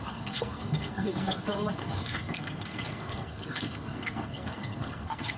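Scattered light clinks and taps of spoons and ceramic bowls and plates during a meal, with a faint, evenly pulsing insect chirring in the background.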